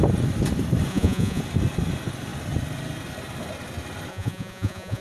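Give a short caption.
Motorcycle engine running while riding along a concrete road.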